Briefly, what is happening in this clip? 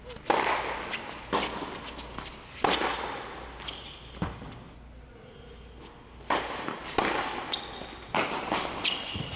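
Tennis rally on an indoor hard court.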